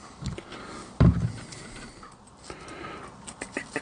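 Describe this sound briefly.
Hobby work on a desk: scattered light clicks and taps from small parts and tools being handled.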